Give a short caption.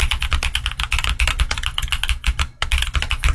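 Fast, continuous typing on a Portico 68 Black Label mechanical keyboard fitted with KPRepublic Black Cherry Pie (BCP) linear Franken switches and Domikey Snake Chaser keycaps: a dense run of key presses with only a few brief breaks.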